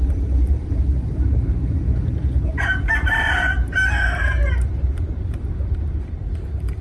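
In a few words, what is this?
rooster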